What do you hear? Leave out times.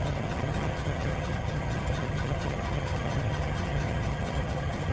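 EMD GP38-2 diesel locomotives throbbing at idle with a steady chuffing pulse, which the uploader puts down to the units' poor condition.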